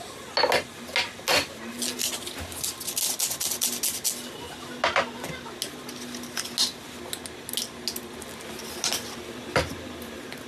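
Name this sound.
spoon stirring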